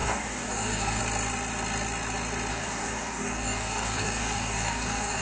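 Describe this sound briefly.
Cat 416E backhoe loader's diesel engine running steadily while the backhoe arm digs, with a few sharp knocks now and then.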